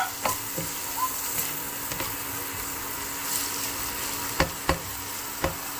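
Chicken intestines sizzling in a nonstick pot with a steady hiss, as a spatula stirs them, knocking and scraping against the pan in a few short clicks.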